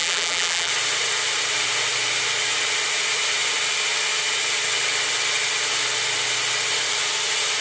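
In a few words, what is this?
belt grinder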